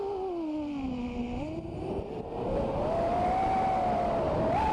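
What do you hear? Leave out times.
Eachine Wizard X220 racing quadcopter's brushless motors and propellers whining. The pitch falls steadily as the throttle is cut for a dive.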